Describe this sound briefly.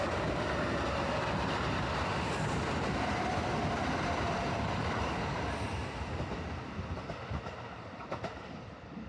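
Kintetsu electric train passing through the station at speed without stopping.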